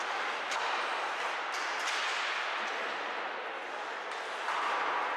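Ice hockey in play: a steady hiss of skates and rink noise, with a few sharp cracks of sticks hitting the puck.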